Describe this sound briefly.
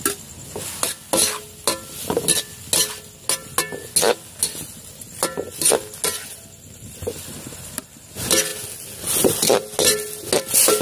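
Shrimp, onions and sliced hotdogs sizzling in a hot metal wok while a metal spatula stirs them, scraping and clicking against the pan.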